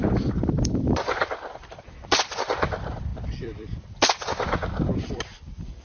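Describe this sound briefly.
Kalashnikov-pattern assault rifles fired as single shots.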